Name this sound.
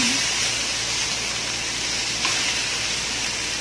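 grill pan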